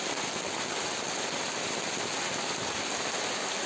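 Heavy rain falling steadily, a dense even hiss, heard from under a tarpaulin shelter.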